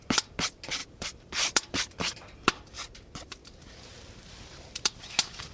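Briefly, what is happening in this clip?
Hands handling utensils and food.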